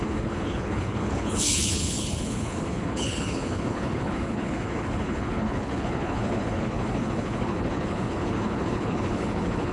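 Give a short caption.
Electric commuter train approaching and running past at close range.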